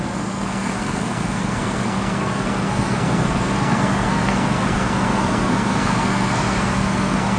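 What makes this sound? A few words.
background noise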